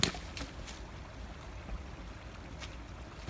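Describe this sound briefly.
A few sharp cracks and short rustles of dry sticks and leaves.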